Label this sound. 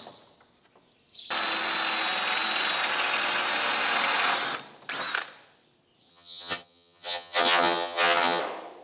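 drill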